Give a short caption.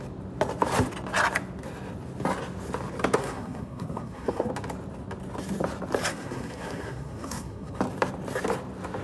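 Cardboard shipping box and a MacBook Air's white retail box being handled and opened: irregular scraping, rustling and tapping of cardboard.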